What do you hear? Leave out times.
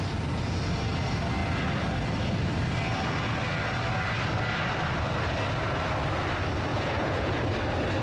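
Boeing 737-700's two CFM56-7B turbofan engines at takeoff thrust through the takeoff roll and climb-out.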